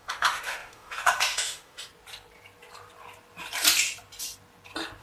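Biting and chewing raw green mango slices, a few short crunching bursts, the strongest about three and a half seconds in.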